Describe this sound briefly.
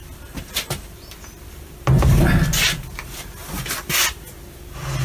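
A heavy cast-iron lathe slide casting being handled on the machine ways and bench.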